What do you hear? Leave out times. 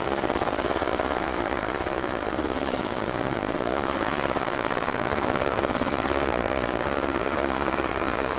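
UH-60J rescue helicopter running steadily: turbine and rotor noise with a low, even rotor beat.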